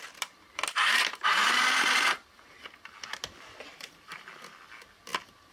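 Toy sewing machine's small motor running in two short bursts about half a second in, the second under a second long and cutting off suddenly, as it is switched on and off to find the switch. Faint clicks of handling the plastic machine follow.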